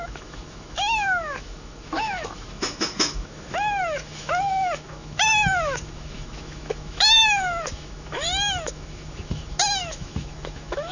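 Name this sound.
kitten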